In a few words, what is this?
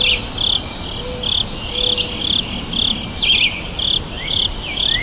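insect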